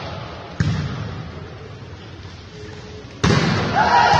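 A football struck hard twice in a large, echoing indoor sports hall, about a second in and again near the end, each bang leaving a long ringing tail. Just after the second bang comes a held shout from the court.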